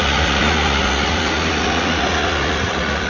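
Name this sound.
tractor engine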